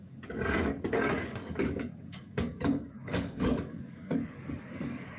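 A light fixture's diffuser scraping and clicking against the fixture's metal housing as it is twisted to screw it on. It comes as a series of irregular scrapes with a few sharp clicks.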